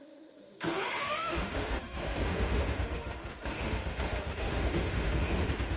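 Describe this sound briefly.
Cub Cadet 1650 garden tractor's single-cylinder Kohler engine being shut off and dying away.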